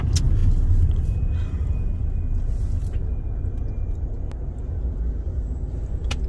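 Car running, heard from inside its cabin as a steady low rumble, with a few faint clicks.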